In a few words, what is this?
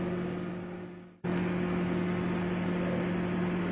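hum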